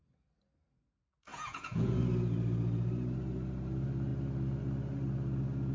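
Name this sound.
motorcycle engine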